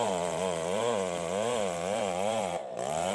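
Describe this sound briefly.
Stihl chainsaw at full throttle, ripping a coconut trunk lengthwise. The engine's pitch wavers up and down continuously as the chain bites into the wood, with a few very brief breaks.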